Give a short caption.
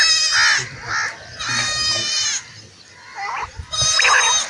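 Caged quails calling over and over, several short calls overlapping in quick succession.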